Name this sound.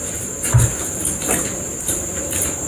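spoon on plate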